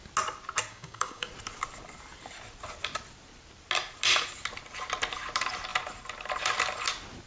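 Scattered light clicks and taps of metal parts as a hex driver is worked in a screw on a 10/22 rifle chassis. A few clicks come in the first second, a sharper click about four seconds in, then runs of small clicks.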